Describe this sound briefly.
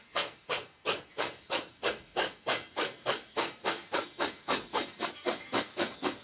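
Coal-fired narrow-gauge 2-8-2 steam locomotive starting away with its train, its exhaust chuffs quickening as it picks up speed.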